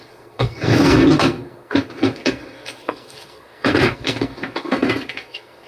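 A run of knocks and clatters from things being handled at a bathroom counter and cabinet, the busiest stretch about half a second in and another cluster about three and a half seconds in.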